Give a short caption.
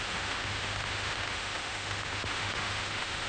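Steady hiss and crackle of an old 1930s film soundtrack, with a low hum underneath and a couple of faint clicks.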